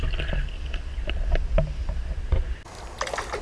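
Muffled underwater sound of a shallow stream picked up by a submerged camera: a low rumble with scattered clicks and knocks. About three seconds in it switches to the open-air sound of the brook, quieter, with a few sharp clicks.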